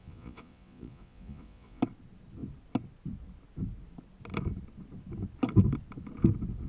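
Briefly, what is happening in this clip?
Handling noise from a kayak's pedal-drive unit being held and worked over the plastic hull: irregular knocks, clicks and low thumps, the drive's idler cable having broken off.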